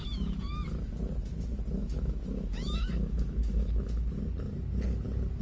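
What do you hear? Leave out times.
Mother cat purring steadily while her newborn kittens nurse, with thin high squeaks from the kittens.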